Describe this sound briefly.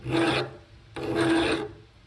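A hand file rasping across the brass end cap of a kukri handle.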